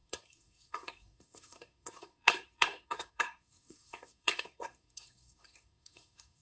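Wet marinated pork and kimchi plopping from a glass bowl into a wok, with a wooden spoon scraping and knocking against the glass bowl: irregular soft taps and knocks, a few of them ringing, the loudest about two and a half and four and a half seconds in.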